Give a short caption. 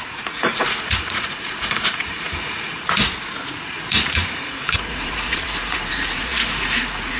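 Light, irregular clicks and taps of plastic housing parts and wires being handled while a hammer drill is reassembled.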